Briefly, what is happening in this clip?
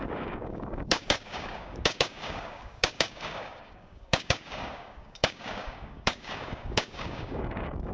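Semi-automatic AR-style rifle firing in quick pairs and small strings.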